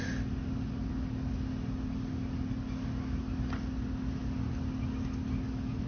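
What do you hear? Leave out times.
A steady low mechanical hum, one constant tone over a low rumble.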